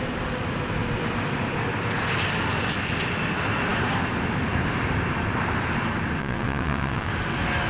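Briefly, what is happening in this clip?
Steady rumble of vehicles.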